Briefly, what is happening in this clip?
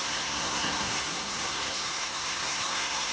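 Bench grinder's abrasive disc buffing the rubber of an inner tube around a broken valve stem, roughening it for vulcanizing.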